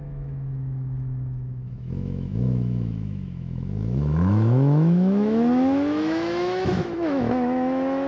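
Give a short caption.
Porsche 718 GT4's flat-six engine through a Soul Performance race exhaust, pulling hard under aggressive throttle, its pitch climbing through the revs with quick upshifts.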